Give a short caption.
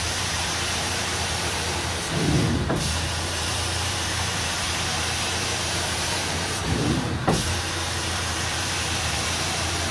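Carpet-extraction wand and machine running: a steady suction hiss over a constant motor hum.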